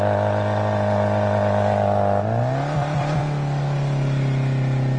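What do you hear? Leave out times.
Fire engine's auxiliary pump running steadily, its engine changing speed in steps.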